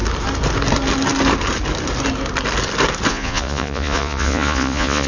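Crinkling and rustling of plastic packaging being handled, a dense run of small crackles and clicks.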